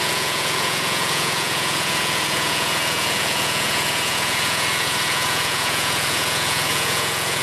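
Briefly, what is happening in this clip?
Engine of a Mobile Dimension portable circular sawmill running steadily.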